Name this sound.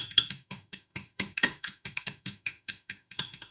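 fork whisking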